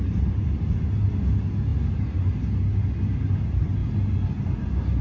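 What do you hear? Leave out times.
Freight train of empty flat wagons rolling past, a steady low rumble of steel wheels on rail.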